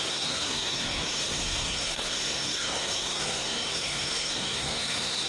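A steady hiss, with one faint sharp click about two seconds in.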